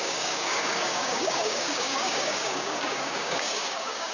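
Steady, even hiss of factory ambience on a battery-cell assembly line.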